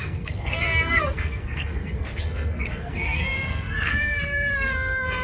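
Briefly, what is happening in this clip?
Tabby cat meowing.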